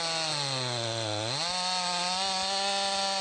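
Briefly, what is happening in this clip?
Stihl chainsaw with a 40 cm bar and full-chisel chain cutting through a log.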